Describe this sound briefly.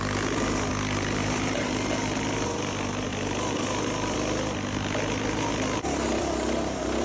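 A minibike's small engine running while being ridden, its engine speed stepping up and down several times as the throttle changes.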